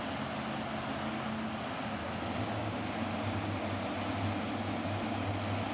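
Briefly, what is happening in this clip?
Modified pulling tractor's engine idling loudly and steadily, over the hum of an indoor arena.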